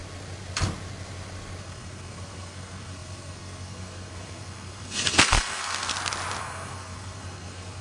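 Homemade tennis ball bomb filled with bottle-rocket powder going off with one loud bang about five and a half seconds in, followed by a hissing tail that fades over about a second. A steady low hum runs underneath, with a single sharp click about half a second in.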